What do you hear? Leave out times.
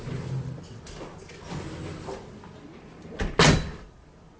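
A cat's furry body pressing and rubbing against the camera's microphone: rustling.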